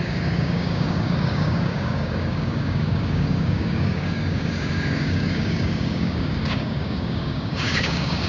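Steady road traffic noise from vehicles passing on the road, a low rumble throughout with a brief brighter hiss about seven and a half seconds in.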